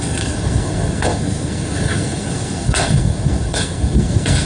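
A long-handled garden tool striking and scraping hard, dry garden soil: three sharp strikes, the last two closer together, then a short scrape near the end.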